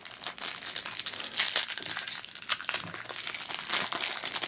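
Clear plastic wrapper crinkling as it is peeled off a collector coin by hand: a dense, continuous crackle.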